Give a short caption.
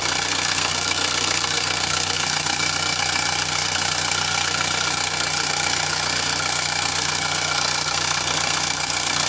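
Liebherr A 314 Litronic wheeled excavator's Deutz diesel engine idling steadily.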